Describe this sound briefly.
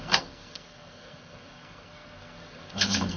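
Mechanical clicks and clunks from a small passenger elevator and its controls.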